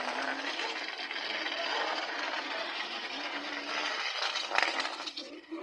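Homemade wire toy car rattling and clattering as it is rolled along brick paving by its long wire steering rod, with a sharp knock about four and a half seconds in.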